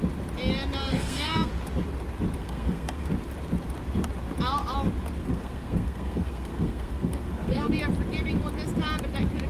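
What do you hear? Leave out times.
Steady rain with the constant low rumble of an idling vehicle engine underneath; faint, indistinct voices come through a few times.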